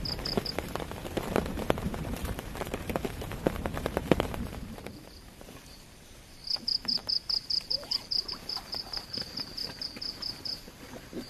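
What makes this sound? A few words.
rain and insect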